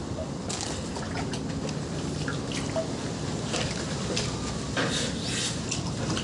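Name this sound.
fish splashing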